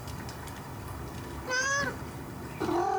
Sound effects > Animals
You can hear a Norwegian Forest Cat making her way home through the garden. She pauses to greet the garden with a soft meow, gives her fur a good shake, and meows once more.
animal, animals, cat, creature, greeting, growl, hello, meow, moan, outdoor, pet, purr